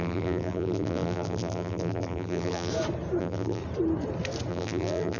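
Domestic pigeons cooing softly, with light clicks and faint murmured voices in the background.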